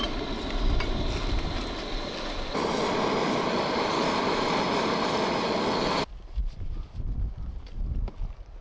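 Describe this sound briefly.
Small screw-on gas cartridge camping stove burning with a steady hiss.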